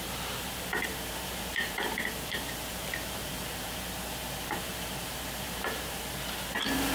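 Scattered light metallic clicks and taps of a compressor pump's valve plate being rocked and worked loose from the cylinder head by hand.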